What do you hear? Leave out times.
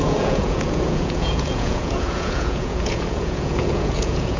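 Outdoor ambience: faint voices murmuring in the background, with scattered sharp clicks.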